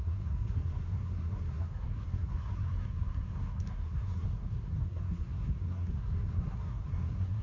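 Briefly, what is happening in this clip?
Car road noise heard from inside the cabin while driving slowly on an unpaved gravel road: a steady low tyre and road rumble.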